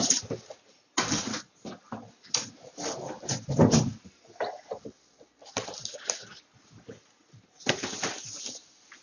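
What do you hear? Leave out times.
Cardboard shipping case being opened and handled, with boxes of trading cards slid and lifted out of it: irregular bursts of cardboard scraping, rustling and knocking.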